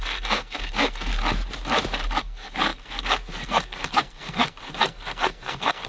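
Hand-held folding saw cutting through a dry, dead fallen log, rasping back and forth in quick, even strokes, about three a second.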